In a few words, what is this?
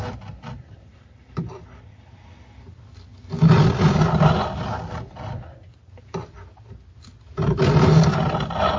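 sharpening stone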